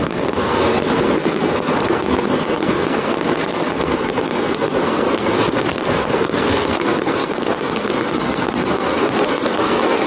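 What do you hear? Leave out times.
Aerial fireworks display: shells rising and bursting one after another in a dense, unbroken run of bangs and crackles.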